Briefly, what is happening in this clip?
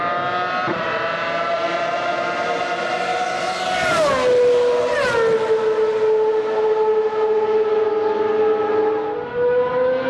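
Racing car engine running at high revs, its high-pitched note rising and falling continuously.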